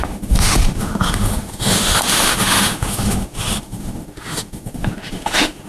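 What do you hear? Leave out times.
Praying mantis chewing through a live Dubia roach's shell: irregular crunching and crackling.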